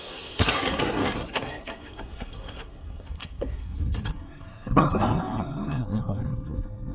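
Gen 3 Toyota 4Runner dropped onto a boulder on its welded hot-rolled steel rock slider: a heavy impact with metal clanking and the truck's body rattling, with two loud hits, one about half a second in and another about five seconds in.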